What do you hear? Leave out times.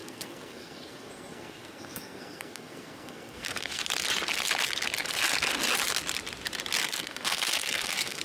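Paper towel being crumpled and handled, in irregular bursts of crinkling: a long stretch.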